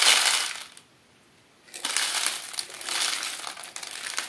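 Puffed grains shaken from a small jar into a clear plastic tray on a kitchen scale, a dry rattling patter of grains landing on plastic. It stops for about a second near the start, then resumes.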